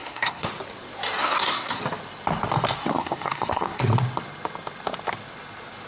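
Handling noises on a tabletop: scattered light clicks, a brief scrape about a second in, then a quick run of small clicks and taps as a thin metal solder-paste stencil and a taped PCB frame are moved about.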